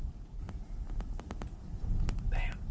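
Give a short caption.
Low rumble of wind against a pop-up ice-fishing shelter, with two brief whispered words and scattered light clicks.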